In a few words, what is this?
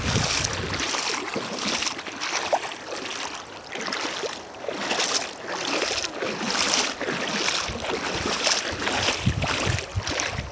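river water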